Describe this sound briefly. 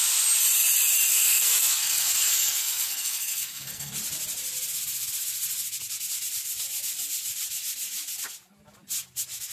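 Hand sanding of a putty-spotted wall with a sanding block: a scratchy, hissing rub.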